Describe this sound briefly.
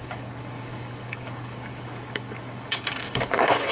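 Handling noise of a small MP3 player on a wooden tabletop.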